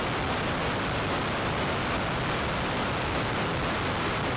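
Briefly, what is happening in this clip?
Steady, loud rushing hiss at an unchanging level, with no clear motor tone, on an RC plane's FPV flight recording.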